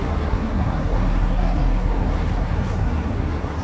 Soundscapes > Urban
Peaceful Summer Nightfall in a Quiet St Petersburg Neighborhood
Запись сделана рядом с 539 школой СПб, 25.07.2025 на Zoom IQ7 Residential area, recorded on July 25th, 2025 using ZOOM IQ7
Saint-Petersburg, Summer, Evening, Street, Russia, City, Kids, Traffic, Dogs